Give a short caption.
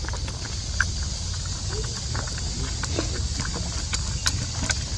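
Young macaques jostling and sucking at a small plastic milk bottle held out to them: faint, scattered clicks and taps.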